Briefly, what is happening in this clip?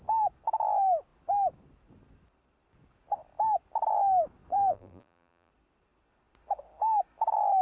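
Spotted dove (Streptopelia chinensis) singing its calling coo.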